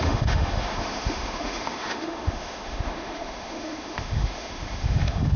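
Footsteps in deep snow, heard as irregular muffled low thuds from about three and a half seconds in, after a quieter stretch of faint outdoor hiss.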